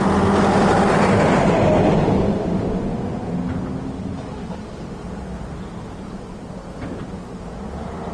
Carretera General Arico Viejo, Arico Viejo, Santa Cruz de Tenerife, Hiszpania - The center of Arico Viejo
An ambient from a town located on Tenerife Island recorded from a bench. Cars passing by. Birds tweeting. Recording starts from opening a can of beer and finishes when the beer is over.